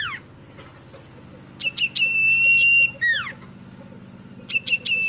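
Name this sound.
common iora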